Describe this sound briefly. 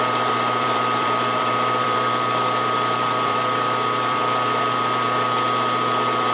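Light clicks and taps of tools being handled.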